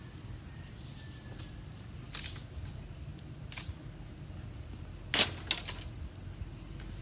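Dry bamboo cracking: a few short, sharp cracks, with the loudest two close together about two-thirds of the way through.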